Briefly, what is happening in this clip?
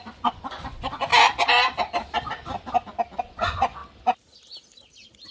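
A flock of chickens clucking.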